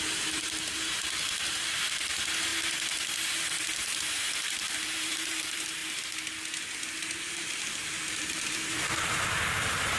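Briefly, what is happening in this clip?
An N-scale model train running, a steady hiss of wheels on track with a faint motor hum, swelling into a louder rush of running noise.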